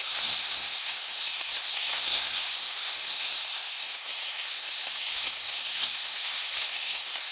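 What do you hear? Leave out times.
Flour-dredged pond smelt (malorotka) frying in hot oil in a ceramic-coated pan.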